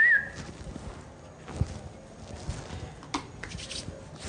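A man whistling a short warbling note that breaks off about half a second in, followed by a few faint scattered clicks and taps.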